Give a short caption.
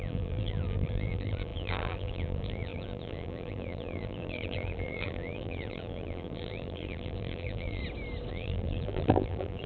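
Wild birds chirping: many short, quick calls all through, over a steady hum and a low rumble. A few sharp clicks or knocks stand out.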